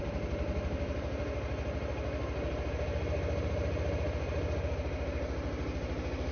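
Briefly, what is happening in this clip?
Suzuki Burgman/Skywave scooter engine idling steadily.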